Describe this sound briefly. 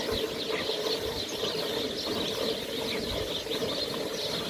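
Birds chirping steadily over the squirts of a cow being hand-milked by two milkers into a steel bucket.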